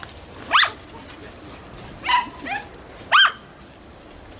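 A dog giving short, high-pitched barks, four over about three seconds.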